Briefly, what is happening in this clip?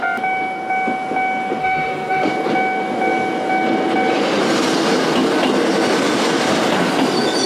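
Choshi Electric Railway trains passing level crossings: wheels clattering over the rail joints, with a high wheel squeal at times. The crossing alarm bells ring steadily through it all.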